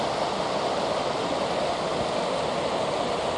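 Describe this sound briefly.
River water rushing over shallow rapids in a steady, even roar.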